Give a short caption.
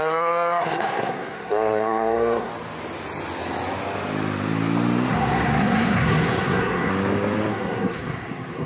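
Sports cars accelerating hard past one after another, their engines revving up and shifting gear with stepwise drops in pitch. There are three passes.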